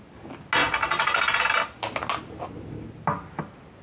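Hard vitamin C tablets rattling inside their plastic tube as it is shaken for about a second, followed by a few light clicks and taps as a tablet comes out.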